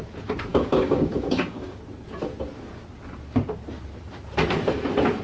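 A stainless-steel mini fridge being gripped, tilted and shifted by hand: a string of irregular clunks, knocks and rubbing noises, with a longer stretch of handling noise near the end.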